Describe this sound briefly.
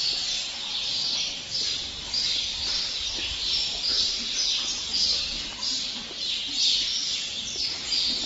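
Many small birds chirping together without a break, a busy chatter of short overlapping calls.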